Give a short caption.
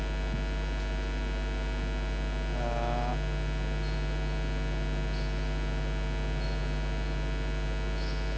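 Steady electrical mains hum with a buzz of many unchanging tones.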